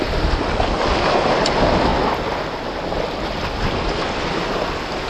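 Steady wash of the sea against shoreline rocks, with wind buffeting the microphone in a low rumble.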